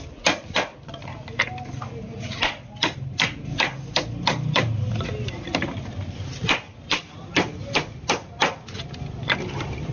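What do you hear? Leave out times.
Hammer blows driving nails through bamboo ladder rails into wooden rungs.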